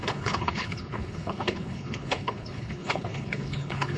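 Thin sausage gravy simmering in a pan, popping and spluttering in irregular small clicks, several a second, over a low steady hum.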